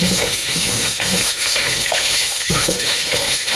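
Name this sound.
water tap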